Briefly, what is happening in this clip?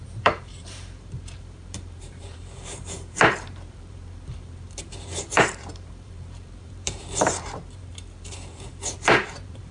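Kitchen knife chopping a raw carrot on a wooden cutting board, each stroke a sharp knock of the blade through the carrot onto the board.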